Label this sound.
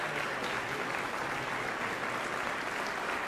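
audience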